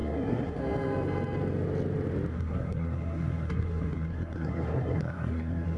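Motorcycle engine, a Kawasaki Z1000 inline-four with a 4-into-1 exhaust, running steadily while riding, with other motorcycles close by. Near the end the throttle is blipped, the pitch rising sharply.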